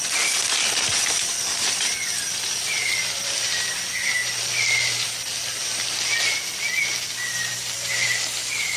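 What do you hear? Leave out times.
Rainforest ambience.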